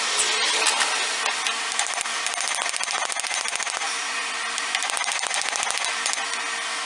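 Small hammer tapping rapidly on brass pins set through a wooden handle resting on a steel block anvil, peening the pin ends over to rivet the handle. The taps come in quick runs of about ten light strikes a second, each lasting a second or two, with one harder blow just under a second in.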